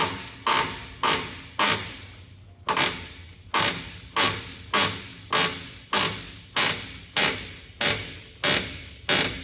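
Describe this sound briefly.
Slack adjuster on a Peterbilt semi's drum brake being backed off with a wrench, clicking step by step as the brake shoes are released from the drum.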